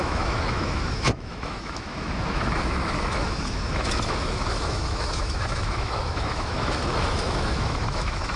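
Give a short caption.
Wind buffeting a helmet-mounted camera's microphone while a hardtail mountain bike's tyres rumble over a dirt and rock downhill trail at speed, the bike rattling.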